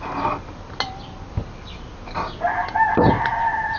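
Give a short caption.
Chickens clucking.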